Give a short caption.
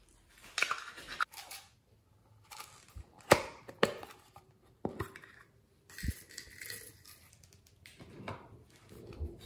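Small plastic pots of glitter and sequins being handled: sharp clicks as lids are snapped open and shut, and short rustles as the glitter is shaken out onto slime.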